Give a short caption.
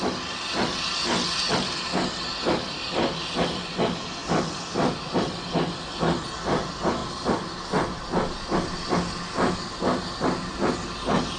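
Saddle-tank steam locomotive working a train towards the listener.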